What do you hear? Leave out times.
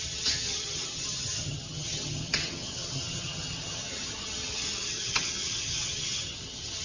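Nail nippers snipping a thick, curled toenail: five sharp clicks spread out over the span, over a steady high hiss.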